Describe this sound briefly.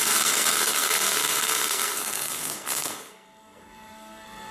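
MIG welding steel.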